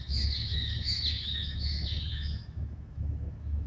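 A small bird chirping in a quick run of high notes that stops about two and a half seconds in, over a low background rumble.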